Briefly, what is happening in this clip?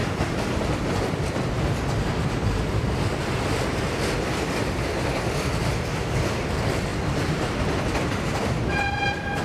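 Budd R32 subway train running into and through a station, a steady loud rumble of wheels and traction motors with rail clicks.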